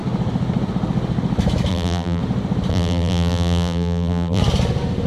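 Dongfeng engine driving the gold-mining rig, running steadily at an even pace with a fast, regular pulse.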